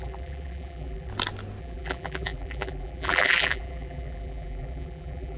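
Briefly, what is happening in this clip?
Packaging being torn open and handled: irregular rustling and tearing.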